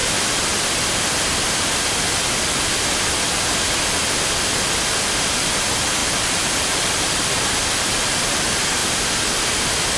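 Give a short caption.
Loud, unbroken static hiss like white noise, brightest in the treble, with faint steady high whine tones running through it.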